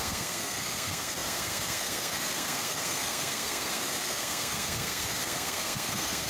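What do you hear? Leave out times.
A tall, wide waterfall in full flow pouring onto rocks: a steady, even rush of falling water that does not let up.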